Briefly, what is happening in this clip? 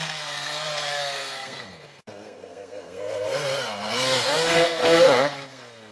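Dirt bike engine revved in repeated bursts, its pitch climbing and dropping with each blip of the throttle.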